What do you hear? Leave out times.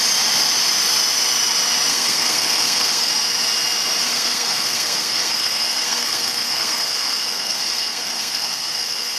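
Aircraft turbine whine over a rushing hiss.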